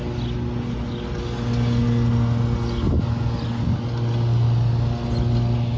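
Lawn mower engine running steadily at an even pitch, with wind rumbling on the microphone and a single knock about halfway through.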